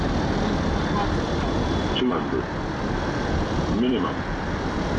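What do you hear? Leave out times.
Steady rushing jet engine noise of an airliner.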